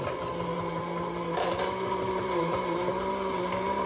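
The battery-driven mechanism of a 1950s W Toys Japan 'Fishing Bears' tin-litho savings bank running with a steady hum as the bear lifts his fishing rod, with a single click about one and a half seconds in.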